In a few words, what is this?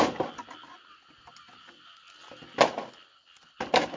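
roofing sheets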